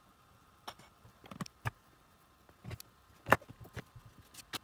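Scattered small clicks and taps as hands handle the Sony WM-E23RL remote's plastic housing, circuit board and thin wires on a work mat, with one sharper knock about three and a half seconds in.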